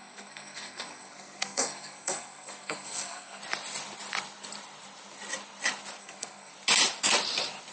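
A phone's retail box and the SIM card carrier on it handled by hand: scattered taps, clicks and light knocks, loudest a quick pair of knocks about six and a half seconds in, then a short rustle near the end.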